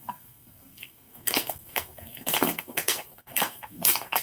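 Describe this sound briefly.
Crinkling plastic snack package being handled and pulled open.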